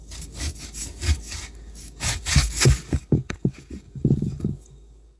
Sound effects > Objects / House appliances
FOODCook-Samsung Galaxy Smartphone, CU Lemon, Slice Nicholas Judy TDC
A lemon being sliced.